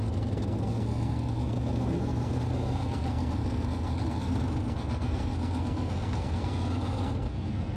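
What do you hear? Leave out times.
Winged sprint car V8 engines heard from on board, running steadily at low rpm at parade-lap pace, with the surrounding cars' engines mixed in.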